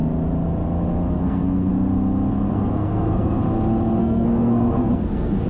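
BMW M30B35 3.5-litre straight-six breathing through individual throttle bodies and velocity stacks, heard from inside the cabin as the car accelerates. Its induction howl climbs steadily in pitch, then the note breaks off about five seconds in.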